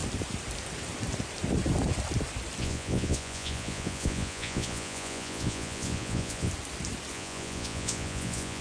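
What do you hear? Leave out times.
Heavy hurricane rain falling and spattering steadily, with uneven low rumbling surges.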